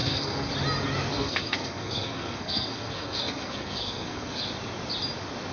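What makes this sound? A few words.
bird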